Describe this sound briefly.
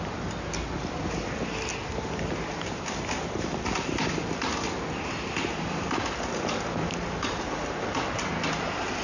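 Maine Coon kitten purring steadily close to the microphone while his father licks and grooms him.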